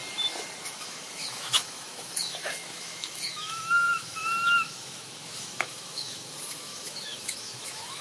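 Baby macaque giving short, faint whimpering cries: two brief calls about three and a half and four and a half seconds in, and a rising one near the end.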